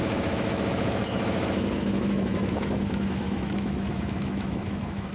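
Fishing boat's engine running steadily, an even drone with a strong low hum.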